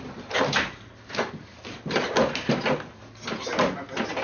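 Irregular clunks and rattles, several a second, as the snowmobile's chassis is let down on its lifting strap onto the rear suspension skid.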